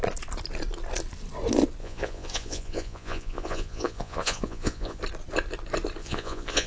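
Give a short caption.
Close-miked chewing of sticky brown-sugar glutinous rice cake (ciba), with continuous wet mouth clicks and smacks.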